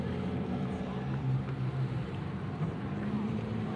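Racing jet skis running at high speed, a steady engine drone over the hiss of spray, with the pitch rising slightly near the end.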